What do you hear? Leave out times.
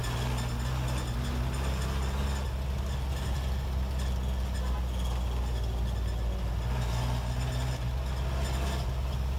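The 1990s Mitsubishi diesel engine of an old medium bus running under way, heard from inside the cab: a loud, steady low drone whose pitch shifts a few times, with a couple of short knocks.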